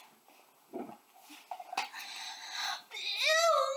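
A boy yelping: one high, wavering cry near the end, rising and falling in pitch, after a few faint rustles.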